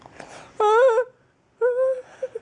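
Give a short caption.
A young girl whimpering.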